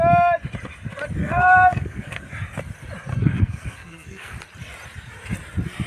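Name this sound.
shouting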